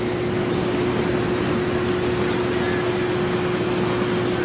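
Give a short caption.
Steady city background noise: an even rushing haze with a constant hum running through it, and a few faint high chirps.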